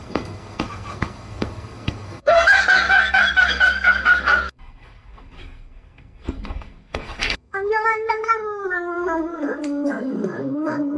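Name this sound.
cat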